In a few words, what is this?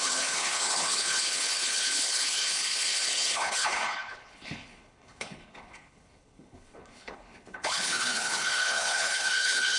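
power tool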